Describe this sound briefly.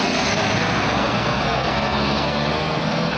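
A vehicle passing on the nearby road.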